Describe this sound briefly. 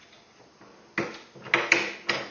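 Reloading press and brass .308 case being worked during full-length resizing: a few faint ticks.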